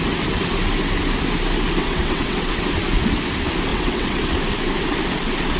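Steady rushing hiss of a pond fountain spraying, with low wind rumble on the microphone.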